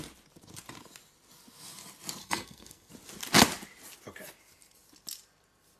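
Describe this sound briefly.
Cardboard parcel being cut and torn open with a small blade: scattered scraping, rustling and clicks.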